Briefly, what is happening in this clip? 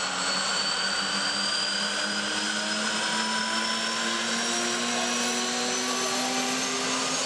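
Aérospatiale SA 342 Gazelle helicopter's Astazou turboshaft engine and rotors running on the ground: a steady rush with a high turbine whine that slowly rises in pitch, as the engine and rotor speed up.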